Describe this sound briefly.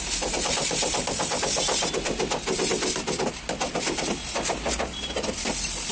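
Oxy-fuel gas cutting torch burning through rusted steel truck-body panels: a steady hiss from the gas jet with rapid crackling and spitting as the metal is cut.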